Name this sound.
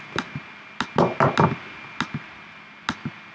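computer click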